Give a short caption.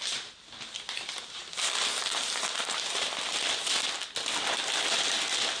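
Sheets of newspaper crackling and rustling as they are unwrapped from a bundle of vegetables and crumpled into a ball by hand, on and off.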